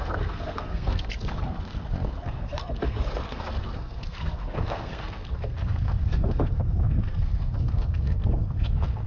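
Wind buffeting the microphone in a low rumble that swells louder about five and a half seconds in, with water splashing and lapping against a kayak's hull as it is paddled into a light chop.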